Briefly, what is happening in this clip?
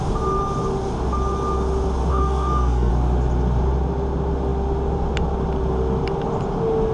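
New Holland L230 skid steer's diesel engine running as it works.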